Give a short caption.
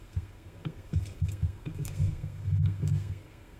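Computer mouse clicking irregularly, with low thuds of the hand working on the desk.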